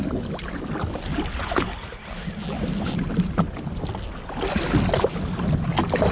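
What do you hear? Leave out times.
Sea water slapping and splashing against the hull of a drifting jet ski, with irregular sharp slaps over a steady wash and wind buffeting the microphone.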